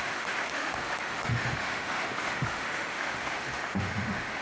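Audience applauding, with a few sharp, close claps standing out in the first second and a half.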